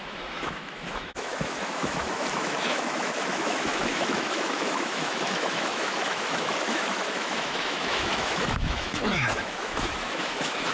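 Muddy flash-flood water rushing and rippling over stones down a normally dry desert riverbed, a steady noise of running water that steps up louder about a second in. A brief louder burst cuts across it about eight and a half seconds in.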